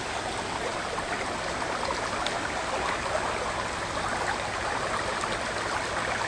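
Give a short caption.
Shallow, rocky mountain creek babbling over stones and small riffles: a steady, even burble of running water.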